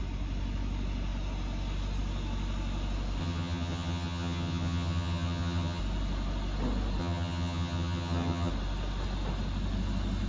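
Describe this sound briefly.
An engine idling steadily.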